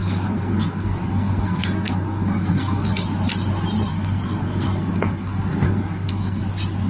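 Ballpoint pen scratching on paper as curved lines are drawn, with scattered short ticks of the pen tip, over a steady low hum.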